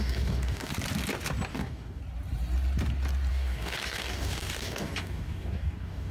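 Ford pickup truck crawling slowly over logs laid across a ditch: the engine rumbles low while the logs and gravel crack and crunch under the tyres in two bouts, about half a second in and again around three and a half seconds in.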